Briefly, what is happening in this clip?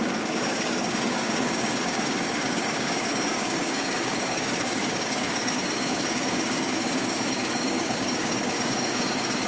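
The Rangatira freighter's ship engine, a large inline multi-cylinder engine, running steadily at a fast, even beat.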